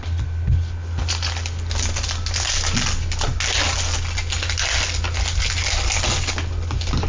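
Rustling and crinkling of basketball trading cards and their pack wrappers being handled, in many small irregular crackles, over a low steady hum.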